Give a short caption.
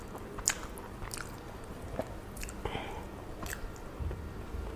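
Close eating sounds: a person chewing and biting a curried chicken leg piece eaten by hand, with many small wet clicks and smacks scattered throughout.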